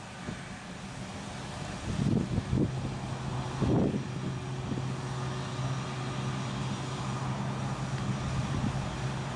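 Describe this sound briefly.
Boeing 757-200 jet engines running as the airliner rolls past close by, giving a steady low hum and rumble. Gusts of wind buffet the microphone a few times.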